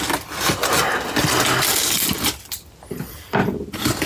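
Cardboard shipping box rustling and scraping as it is handled and pulled open, then a sharp knock about three and a half seconds in.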